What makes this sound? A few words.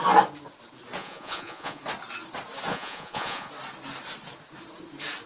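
puppy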